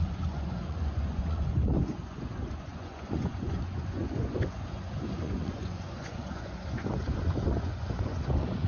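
Wind buffeting the microphone: a steady low rumble with irregular gusts, the strongest about one and a half seconds in.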